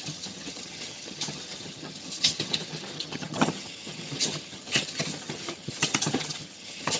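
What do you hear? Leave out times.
Siamese kittens scampering and scrabbling as they chase a paint brush: irregular light scratches and taps.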